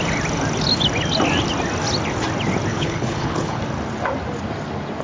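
Crickets chirping in a steady rapid pulse, with a faint high trill and scattered short high chirps over a soft background hiss; the whole ambience fades down toward the end.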